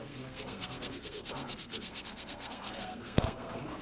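Blue nitrile-gloved fingers rubbing on a clip-on microphone held right against them, giving a fast run of close, scratchy strokes at roughly ten a second. There is one bump on the mic about three and a half seconds in.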